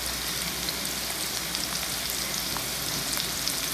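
Diced onion sautéing in olive oil in a pan: a steady sizzle with scattered small crackles.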